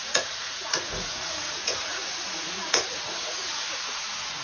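Pork pieces sizzling in a black wok as they are stirred with a metal spatula, which clicks sharply against the pan four times.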